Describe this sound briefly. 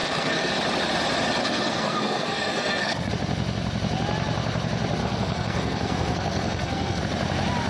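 Boeing CH-47 Chinook helicopter flying overhead: its tandem rotors beat rapidly over the whine of its turbine engines.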